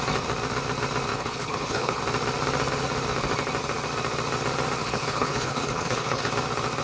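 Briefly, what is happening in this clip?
Honda CBR600F2's inline-four engine running at low revs as the bike rolls slowly.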